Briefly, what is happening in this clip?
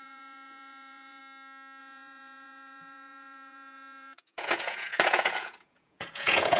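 A capsule coffee machine: a few clicks as the capsule holder is fitted.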